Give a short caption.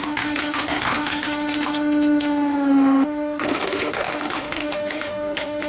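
Hydraulic press crushing a plastic toy Caterpillar road roller: dense cracking and snapping of plastic over the steady hum of the press's motor.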